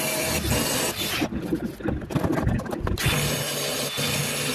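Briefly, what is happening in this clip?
Wire-feed welder arc crackling steadily through two welds.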